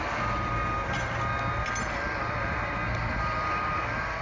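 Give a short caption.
Freight cars rolling slowly on yard track behind an EMD GP7 diesel switcher, a steady low rumble. A faint thin wheel squeal comes and goes.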